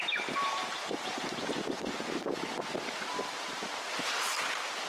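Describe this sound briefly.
Hoofbeats of a Thoroughbred cantering on arena sand, coming in runs of quick dull strikes. A few short rising whistled bird calls sound in the background.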